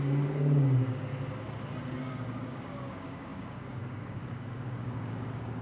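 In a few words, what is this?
car traffic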